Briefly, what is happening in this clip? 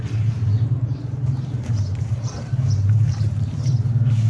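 Clumps of wet sand and cement crumbled by hand into a basin of water, with scattered crackles and small splashes. A steady low hum runs underneath and is the loudest sound.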